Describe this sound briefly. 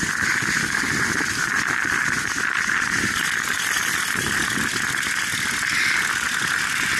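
Bicycles rolling along a paved road: steady tyre noise and light rattling with a continuous hiss.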